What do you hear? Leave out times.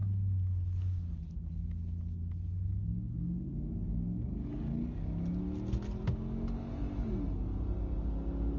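Pickup truck engine heard from inside the cab, accelerating hard.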